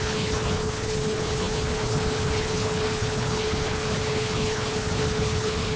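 Recorded rain as a steady hiss, with a single pure tone held unbroken under it, the 432 Hz isochronic tone that the track is built on.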